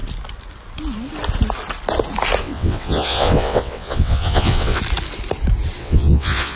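Dry leaf litter and grass rustling and crackling as someone moves through the undergrowth, in irregular bursts with a few sharp snaps.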